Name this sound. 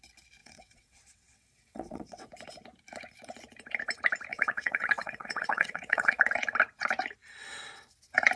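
straw bubbling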